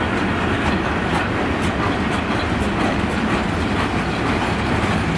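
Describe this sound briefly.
Freight wagons loaded with steel coils rolling steadily past at close range, their wheels clacking over the rail joints in repeated runs.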